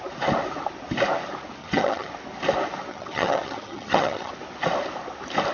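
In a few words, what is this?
boat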